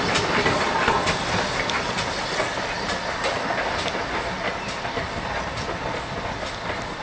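Steam-hauled passenger train running past and drawing away, with sharp clicks coming about twice a second and the sound slowly fading.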